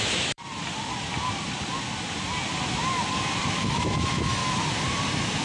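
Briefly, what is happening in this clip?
Water released through the open crest gates of the Hemavathi dam's full reservoir, rushing down the spillway in a loud, steady roar of white water.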